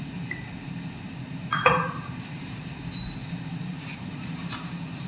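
A single sharp clink of altar vessels, glass or metal touching the chalice, about one and a half seconds in, ringing briefly. It is heard as the chalice is prepared with wine and water. A few faint light ticks follow.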